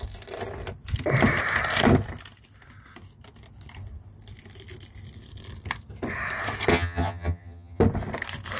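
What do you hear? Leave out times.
Strips of adhesive tape being peeled off a window pane in several separate ripping pulls, with crinkling as the tape is handled.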